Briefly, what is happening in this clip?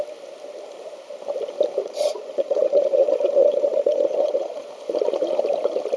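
Underwater sound of a scuba dive: a steady, muffled water rush that swells and drops, with the diver's regulator breathing and four short hissing bursts of exhaled bubbles.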